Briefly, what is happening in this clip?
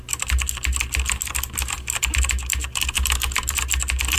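Fast typing on an Acer laptop's keyboard: a rapid, continuous run of plastic key clicks.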